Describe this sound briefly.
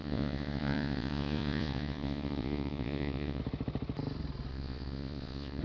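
Four-stroke single-cylinder enduro dirt bike engine revving.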